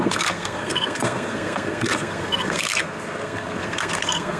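Camera shutters clicking at irregular moments, several cameras firing single shots and short quick bursts.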